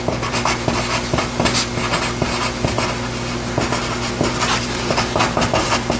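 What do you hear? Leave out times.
Writing by hand on lined notebook paper: faint, quick scratching strokes of the writing tip, over a steady low hum.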